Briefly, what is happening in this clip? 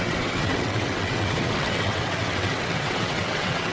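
Tri-ang OO-gauge model steam locomotive hauling a train of wagons around the layout: a steady rushing rattle of small wheels on the track and the running motor.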